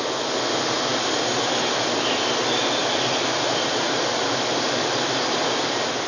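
Steady outdoor ambient noise, an even hiss-like wash with no distinct events, easing a little near the end as a few faint short ticks come in.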